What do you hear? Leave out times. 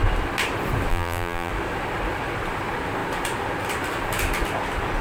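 Plastic toy train track pieces clicking and clattering as they are handled and fitted together on a tile floor, a few sharp clicks scattered through.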